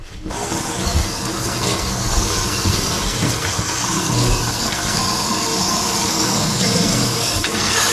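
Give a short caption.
Kitchen faucet running a steady stream into a stainless steel sink and down the drain.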